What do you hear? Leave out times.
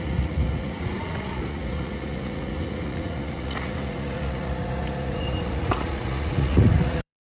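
Toyota RAV4 engine running steadily.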